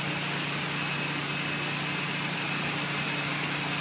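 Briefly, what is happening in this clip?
Walk-behind floor scrubber running steadily as it scrubs concrete-cutting slurry off the slab: a constant motor drone with a thin high whine over a rushing hiss.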